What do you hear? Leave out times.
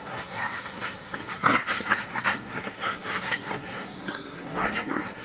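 A dog hanging from a tree branch by its clenched jaws, making short, irregular breathy noises as it swings.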